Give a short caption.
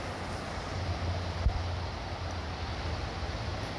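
Rocky mountain stream rushing steadily over stones.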